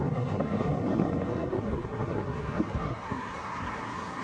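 Gusting wind buffeting the camera microphone: a rough low rumble that eases a little about three seconds in.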